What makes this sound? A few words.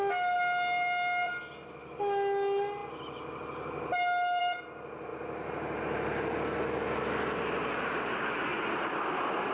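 train horn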